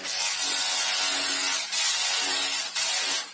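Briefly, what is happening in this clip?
Motor-driven polishing spindle running steadily with a humming tone, and the hiss of a steel aldrop bar pressed against its spinning wheel.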